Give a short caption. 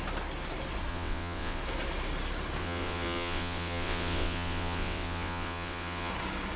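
Jeep Gladiator pickup on the move.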